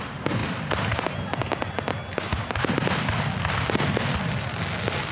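Fireworks display: aerial shells bursting, with a dense, irregular run of crackling pops and bangs.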